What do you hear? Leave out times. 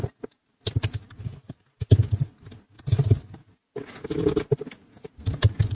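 Typing on a computer keyboard in short bursts of keystrokes.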